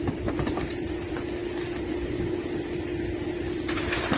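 Truck engine running steadily, with a constant hum over a broad rumble. It grows a little louder near the end.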